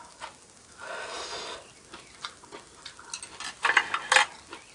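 Metal spoon and chopsticks scraping and clinking against a soup bowl while eating, with a short clatter of sharp clicks near the end.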